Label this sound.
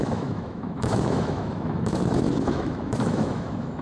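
fireworks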